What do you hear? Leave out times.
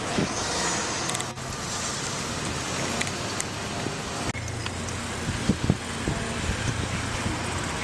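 Rail vehicle running with its wheels squealing.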